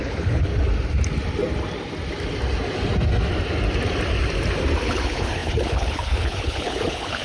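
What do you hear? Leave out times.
Sea waves washing against the shore, a steady rushing wash, with wind rumbling on the microphone in gusts.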